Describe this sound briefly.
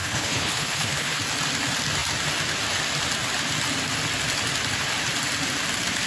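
Model freight train of tank and hopper wagons rolling past close by.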